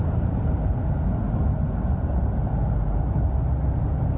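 Steady low rumble of a car heard from inside the cabin: engine and road noise.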